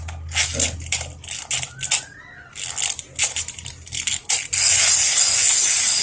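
Uneven clicks as a small plastic wind-up crawling baby toy is handled and wound. About four and a half seconds in, its clockwork motor starts a steady high whirr as the toy is set crawling.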